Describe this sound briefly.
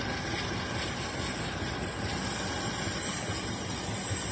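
Diesel locomotive of a passenger train running steadily as the train moves through the station.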